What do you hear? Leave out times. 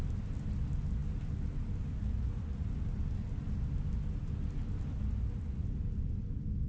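Ambient room soundscape.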